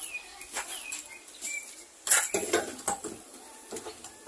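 Light clicks, knocks and scraping of a threaded plumbing fitting being worked and tightened into a plastic jerrycan water tank, with a sharper knock about two seconds in.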